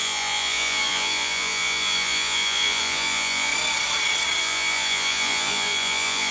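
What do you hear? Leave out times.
Swivel Sweeper's small battery-powered motor running steadily with a thin whine as its brushes spin while the sweeper is pushed over the floor.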